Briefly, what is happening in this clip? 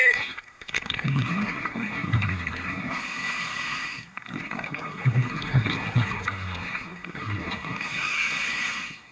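Scuba diver breathing through a regulator underwater: a hiss on each inhale.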